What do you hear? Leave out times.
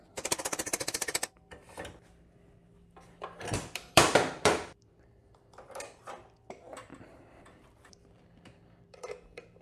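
Irregular metallic clinks and rattles of hand tools and motorcycle parts as a Kawasaki KD175's rear wheel comes off: the brake stay arm is worked loose, the drive chain is handled at the rear sprocket, and the drum brake panel is pulled from the hub. A faint steady hum runs underneath.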